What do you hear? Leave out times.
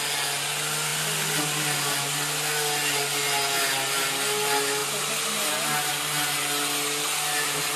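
Handheld electric power tool with a wire brush running steadily while it scours rust off the steel frame of a motorcycle tricycle's sidecar.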